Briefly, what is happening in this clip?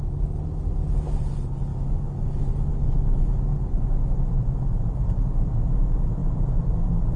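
A car being driven: a steady low rumble of road and engine noise.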